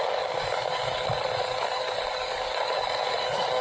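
Portable radio switched on and giving a steady hiss of static with a buzzing whine in it, interference the radio picks up from the oscilloscope wired to it.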